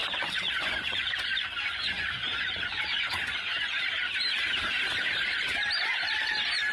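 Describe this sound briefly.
A large flock of young gamefowl chickens clucking and calling all at once, in a dense, unbroken chorus.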